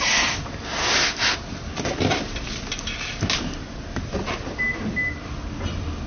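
Crinkly plastic ribbon cat toy rustling in short swishes as it is wiggled and batted about, with a few sharp clicks and taps against the wooden floor.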